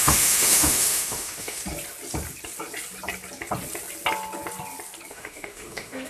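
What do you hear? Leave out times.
Margarine sizzling in a wok while a wooden spatula scrapes and knocks against the pan.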